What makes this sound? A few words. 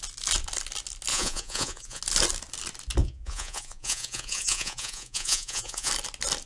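card pack wrapper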